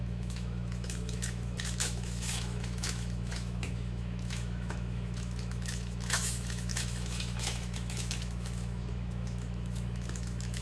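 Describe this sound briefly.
Packs of 2021 Panini Donruss Football trading cards being opened and handled: plastic wrappers crinkling and tearing in irregular bursts throughout, over a steady low hum.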